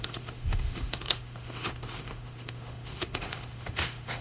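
Trading cards and foil card packs being handled: faint scattered crinkles, rustles and light clicks over a faint steady low hum.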